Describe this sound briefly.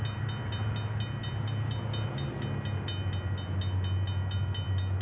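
Train running with a steady low rumble, with a fast, even ringing pattern repeated over it, like a railroad crossing signal.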